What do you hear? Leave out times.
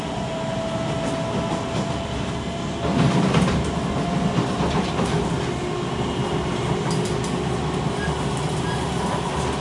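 Kawasaki C151 metro train's traction motors whining in several slowly rising tones as it picks up speed, over steady wheel and track rolling noise.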